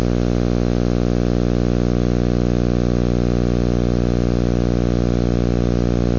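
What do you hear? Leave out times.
Steady electrical hum, a low buzz with many evenly spaced overtones that holds at one pitch and level throughout. It is typical of mains hum on an old tape's audio track.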